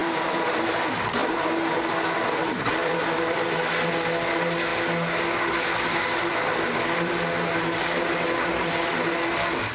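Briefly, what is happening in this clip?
Handheld stick (immersion) blender running continuously in a stainless steel pot, blending cold-process soap batter.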